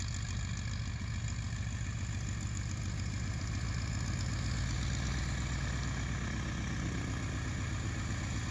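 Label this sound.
aircraft engine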